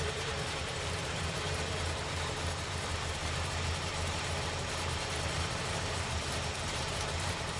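Chevrolet 396 big-block V8 idling steadily.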